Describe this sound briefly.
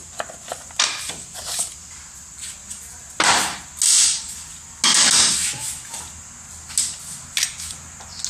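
Hand wrench working the bolts of a motorcycle engine: scattered metal clicks and clinks.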